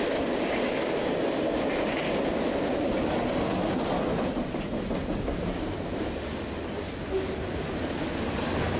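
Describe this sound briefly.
Freight train cars rolling past: a steady rumble of steel wheels on rail with clicks at the rail joints.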